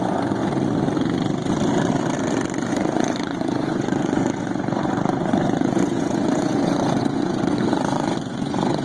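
Several racing lawn mowers' factory-stock single-cylinder engines, governed to 3650 rpm, running together on the track in a steady mixed engine noise.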